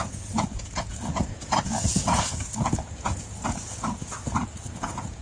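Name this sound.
horse hooves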